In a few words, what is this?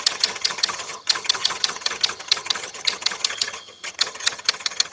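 typewriter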